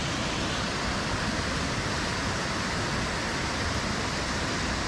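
Steady, even rush of fast-flowing river water.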